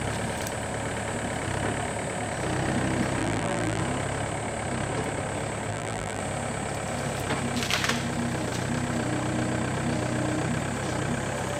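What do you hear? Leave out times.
Yanmar B7 mini excavator's diesel engine running steadily as the machine travels and works its boom.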